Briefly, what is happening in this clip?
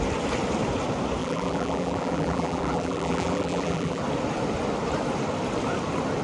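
The Ganges running fast and choppy: a steady, unbroken wash of flowing water.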